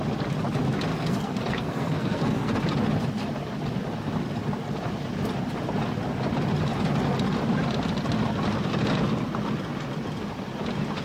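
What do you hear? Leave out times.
Ford Endeavour SUV heard from inside the cabin while driving over a rough dirt forest track: a steady low rumble of engine and tyres on the uneven ground, with a few sharp knocks and rattles as it jolts over bumps.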